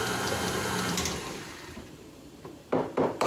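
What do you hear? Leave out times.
KitchenAid tilt-head stand mixer running steadily, blending melted butter and brown sugar.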